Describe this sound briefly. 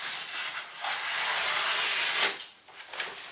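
Roll of wallpaper rustling and crackling as it is unrolled, handled and rolled up on a wooden pasting table, in uneven bursts with short pauses and the odd tap of the roll on the bench.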